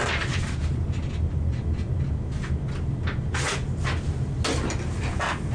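Short scrapes and knocks of objects being handled, about half a dozen spread irregularly, over a steady low hum.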